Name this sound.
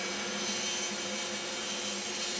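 bandsaw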